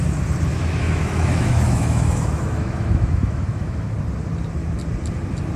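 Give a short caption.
Street traffic.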